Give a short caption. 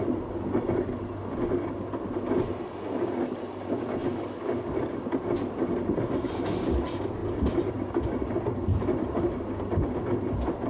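Bosch Hydrosensor WFP3300 front-loading washing machine tumbling a wash load.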